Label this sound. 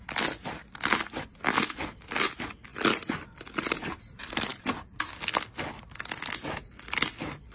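slime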